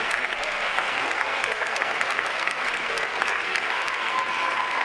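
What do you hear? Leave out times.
An audience applauding, a dense, even clapping that starts at once and holds steady.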